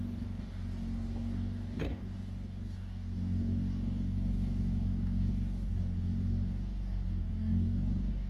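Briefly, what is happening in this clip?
Freshly rebuilt Opel A20NFT 2.0 turbocharged direct-injection four-cylinder running.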